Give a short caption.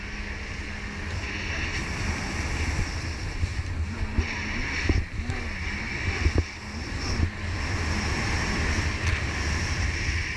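Jet ski engine running out on the water, its pitch rising and falling with the throttle, under a heavy rumble of wind and water on the microphone.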